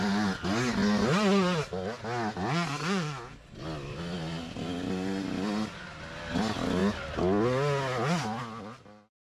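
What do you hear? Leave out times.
Youth dirt bike engines revving as riders come past, pitch rising and falling with throttle and gear changes.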